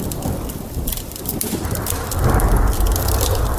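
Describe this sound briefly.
Thunderstorm ambience: steady rain pattering, with rolling thunder rumbling in several slow swells.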